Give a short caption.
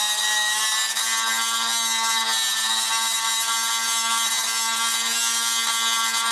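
Small handheld power tool's electric motor running steadily with a high-pitched whine.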